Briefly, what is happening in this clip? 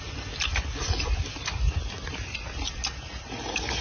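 A person eating with bamboo chopsticks from a coconut-shell bowl: scattered sharp clicks and mouth smacks, about eight in all, over a low steady rumble.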